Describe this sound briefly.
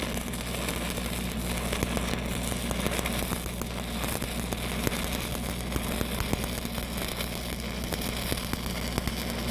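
Stick welding with a 3/16-inch 7010 pipeliner rod at about 160 amps: the arc crackles steadily and hard while the cap pass is run downhill. A steady low hum sits underneath.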